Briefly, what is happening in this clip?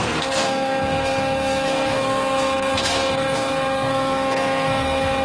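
Steady machine hum with several held tones.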